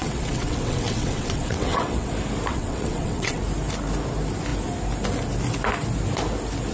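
Hands crushing and crumbling lumps of green-dyed gym chalk over a bowl of chalk powder: soft gritty crunching with about six short, sharp cracks as pieces snap, the loudest a little past five and a half seconds in.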